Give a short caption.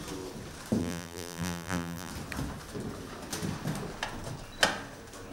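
Low murmuring voices and shuffling, broken by a handful of scattered sharp clicks and taps.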